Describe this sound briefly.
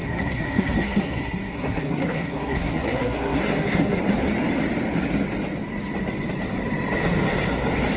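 A Class 66 diesel freight locomotive, with its EMD two-stroke V12 engine, approaches with a steady engine drone.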